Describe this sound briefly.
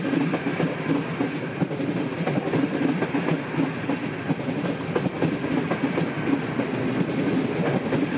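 Passenger train pulling in along a station platform.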